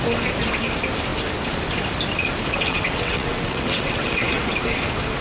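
Water dripping and splashing softly as a cat is lowered into a cooler of bathwater, with scattered small drips and splashes in a small tiled room.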